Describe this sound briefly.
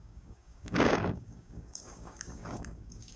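Wind buffeting the camera's microphone.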